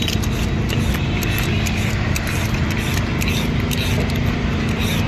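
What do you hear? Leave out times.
Outdoor street ambience.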